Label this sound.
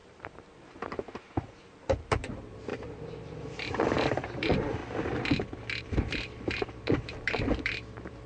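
clicks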